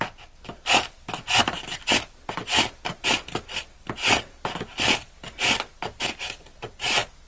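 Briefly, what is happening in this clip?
Stone knife scraping into a spruce fire-drill hearth board, cutting the notch for the ember.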